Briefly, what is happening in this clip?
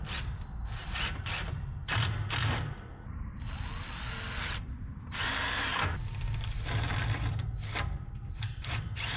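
Cordless drill-driver driving screws into a wooden roof truss.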